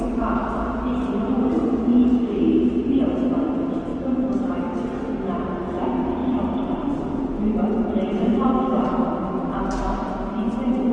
Oldenburg Hbf - hall ambience
Oldenburg Hauptbahnhof, main station ambience, rush hour in corona/ covid-19 times
(Sony PCM D50, Primo EM172)